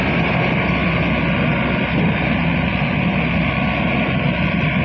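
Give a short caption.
Sonalika DI 745 tractor's diesel engine running steadily under load as it hauls a heavily loaded trailer of soil.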